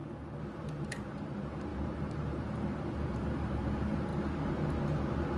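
A motor vehicle engine running, a low steady hum that grows slowly louder, with a light click about a second in.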